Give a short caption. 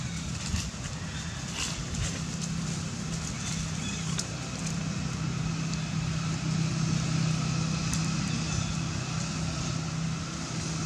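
A motor engine running steadily.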